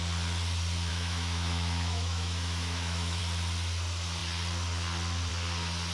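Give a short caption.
Power sander running steadily, sanding cured fibre body filler on a car body panel: a constant low motor hum under a broad sanding hiss, dipping slightly a few times as the pressure changes.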